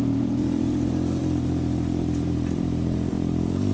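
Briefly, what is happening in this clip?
Can-Am Ryker three-wheeler's engine running through a newly fitted BKD Ground Pounder aftermarket exhaust.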